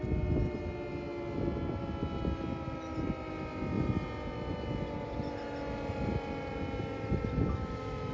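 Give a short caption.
Federal Signal Thunderbolt 1000AT outdoor warning siren winding down.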